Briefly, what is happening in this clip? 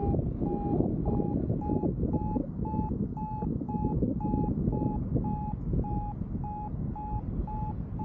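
Paragliding variometer beeping in a steady run of short beeps, the sign that the glider is climbing in rising air.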